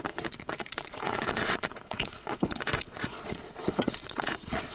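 Small plastic clicks and rustling from handling a plastic action figure as its snap-on helmet is pried off, with two sharper clicks a little past halfway.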